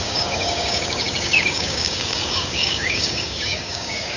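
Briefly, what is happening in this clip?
Insects shrilling steadily at a high pitch.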